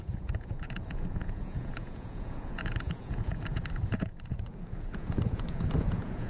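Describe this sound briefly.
Wind rushing over a helmet camera's microphone as a full-suspension mountain bike runs fast down a dirt singletrack, with irregular knocks and rattles from the bike and its tyres over the bumps.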